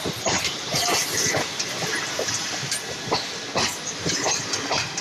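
Indian Railways passenger coaches rolling past a platform, their wheels clattering over rail joints in a run of irregular sharp clacks over a steady rumble.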